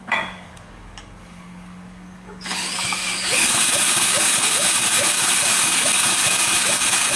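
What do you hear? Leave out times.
A cordless drill with a 24 mm socket spins a lawnmower engine over by its flywheel nut.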